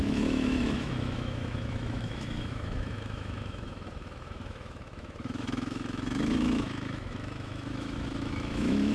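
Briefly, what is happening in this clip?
Dirt bike engine running as it is ridden along a dirt track, the throttle opening and closing.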